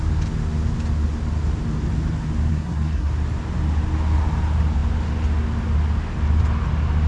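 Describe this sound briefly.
Outdoor street ambience.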